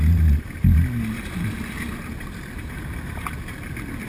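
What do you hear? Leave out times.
Wind buffeting the microphone and water sloshing against a small open boat, as a steady noise.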